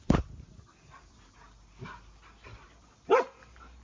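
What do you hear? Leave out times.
Dog barking.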